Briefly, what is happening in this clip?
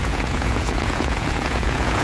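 Steady monsoon rain falling, an even hiss of drops that keeps up without a break.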